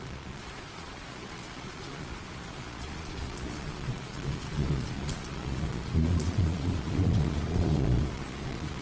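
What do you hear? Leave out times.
Steady heavy rain with rolling thunder.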